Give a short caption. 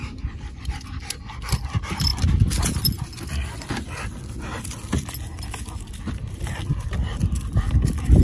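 A chocolate Labrador panting hard while carrying a log, with rustles and light footfalls on grass over a low uneven rumble.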